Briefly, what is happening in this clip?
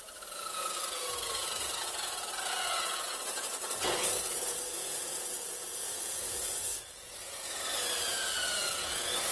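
Abrasive-wheel chop saw grinding through 1¼-inch round steel bar stock, a loud, steady grinding.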